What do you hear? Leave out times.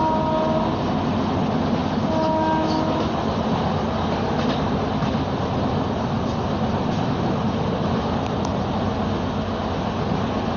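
Passenger train running at speed, heard from inside a carriage: a steady rumble of wheels on track.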